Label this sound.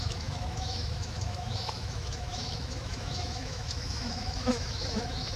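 insect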